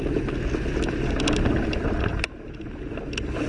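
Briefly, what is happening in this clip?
Water rushing and splashing along the hull of a small sailboat planing fast, with scattered knocks and spray.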